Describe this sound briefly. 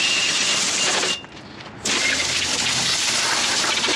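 Water spray from a hose nozzle hissing as it washes down a turf aerator.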